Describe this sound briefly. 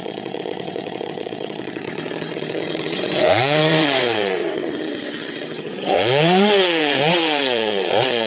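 Stihl 023 two-stroke chainsaw idling.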